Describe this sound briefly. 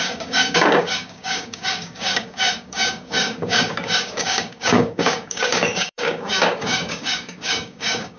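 Metal scraping and clicking as a screwdriver works the shaft and screws inside a cast-iron sewing machine head.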